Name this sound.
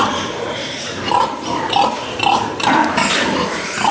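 pig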